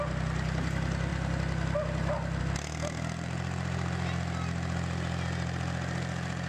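Engine of an old yellow front-loader tractor running steadily as it drives forward, its note changing abruptly about two and a half seconds in.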